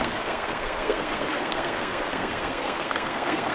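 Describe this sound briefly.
Creek water rushing steadily over its bed, a constant wash of running water.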